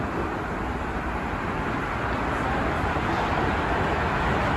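Steady rumbling ambient noise of a railway station platform, growing slightly louder toward the end.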